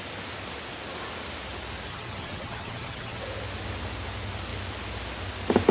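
Steady hiss of room tone and recording noise with a low hum that grows slightly louder partway through. A couple of short knocks come right at the end.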